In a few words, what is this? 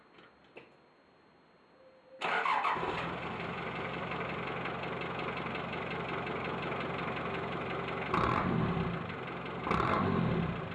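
diesel engine exhaust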